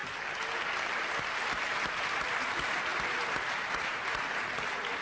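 Studio audience applauding steadily, dense clapping that builds in the first second and eases slightly near the end.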